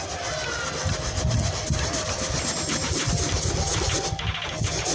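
Flour being rubbed through a sieve with the bottom of a plastic cup: a soft, irregular scratching of the cup against the mesh, with a few light knocks.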